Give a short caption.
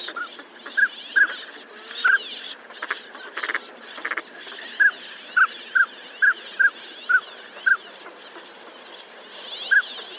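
Northern pintail calling: short, high notes given in loose runs of several, with pauses between the runs.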